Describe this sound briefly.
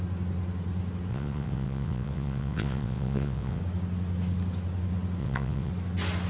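Steady low machine hum, even and unchanging.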